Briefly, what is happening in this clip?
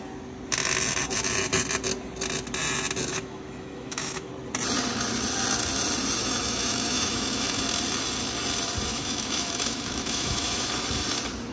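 MIG welding arc crackling in short runs with brief pauses.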